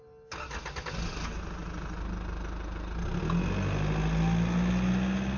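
A car engine being cranked by its starter for about a second, catching and running, then revving up with a rising pitch and fading away near the end.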